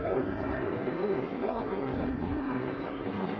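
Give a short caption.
Steady outdoor street noise: a constant low hum that comes and goes, mixed with indistinct chatter of voices.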